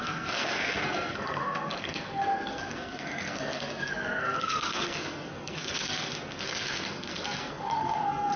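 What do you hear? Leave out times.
Plastic jelly-powder sachets rustling and tapping as they are torn and emptied into a glass measuring jug, with short bird chirps in the background.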